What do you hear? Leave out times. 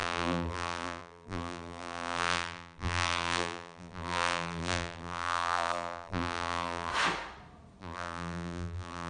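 Plastic wallpaper smoother swept again and again across freshly hung wallpaper.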